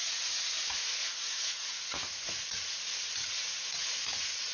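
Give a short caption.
Pork and winged beans sizzling in a hot wok as a metal spatula stirs and tosses them, with frequent scrapes and clicks of the spatula against the pan.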